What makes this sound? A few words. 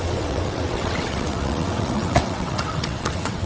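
clicks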